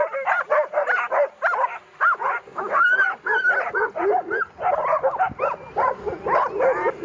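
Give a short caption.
A pack of stray dogs barking and yelping without a break, many barks overlapping, excited by a drone hovering low overhead.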